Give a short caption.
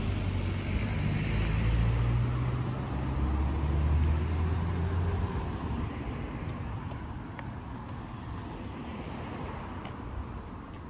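A car driving by on the street beside the sidewalk.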